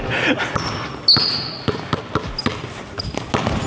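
A basketball bouncing on a hardwood gym floor in irregular thuds during one-on-one play, with sneakers squeaking on the floor in several short high chirps, the first about a second in.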